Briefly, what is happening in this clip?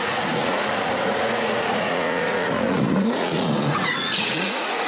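Holden VC Commodore doing a burnout: its engine is held at high revs, rising and falling in pitch as the throttle is worked, with a steady high-pitched tyre squeal over it.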